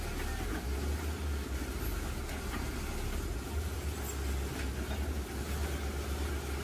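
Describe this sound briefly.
Komatsu hydraulic excavator's diesel engine running steadily under digging load, a deep, pulsing rumble.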